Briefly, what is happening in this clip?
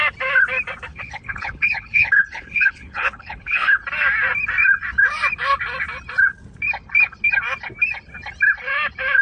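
A chorus of ducks calling.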